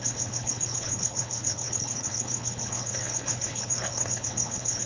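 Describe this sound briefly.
Crickets chirping in a continuous, fast-pulsing high trill, over a steady low hum.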